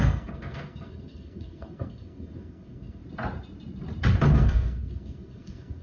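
A thump just after the start and a louder one about four seconds in, with a few lighter knocks between them, over a steady low hum.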